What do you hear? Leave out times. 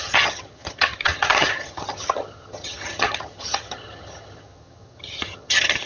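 Pages of a small paperback book being turned by hand: a series of irregular papery swishes and rustles.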